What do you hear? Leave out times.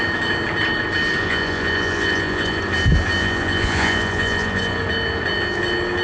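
N scale model locomotive running on the layout.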